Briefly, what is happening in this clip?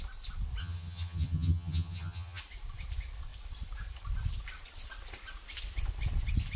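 Outdoor rain ambience: wind buffeting the microphone in uneven gusts, over light rain and scattered short bird chirps.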